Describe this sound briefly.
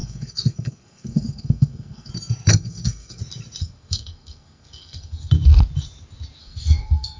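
Wool felt being handled and packed by fingers into a 1953 Delta motor's metal end housing.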